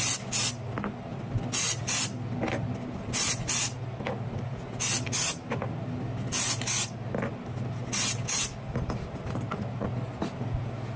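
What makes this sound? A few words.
spray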